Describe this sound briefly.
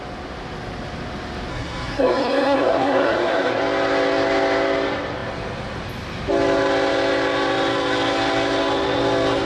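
Diesel freight locomotive's multi-note air horn sounding a series of long and short blasts as the train approaches, the last one held long.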